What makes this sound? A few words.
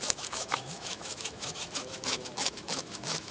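knife scraping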